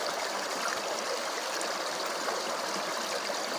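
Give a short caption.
Stream water babbling and splashing over rocks, a steady, unbroken rush with fine splashing detail throughout.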